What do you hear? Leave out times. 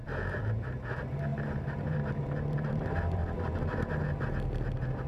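ATV engine running hard as the quad pulls away and races along a dirt trail.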